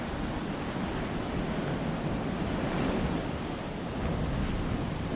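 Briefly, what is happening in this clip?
Ocean waves breaking and washing up the beach, with wind buffeting the microphone in a steady low rumble.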